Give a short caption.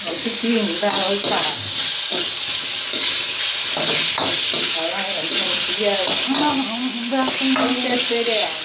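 Pork pieces sizzling in hot fat in a black wok.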